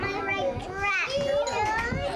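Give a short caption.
A group of young children all talking and calling out at once, their voices overlapping into a continuous chatter.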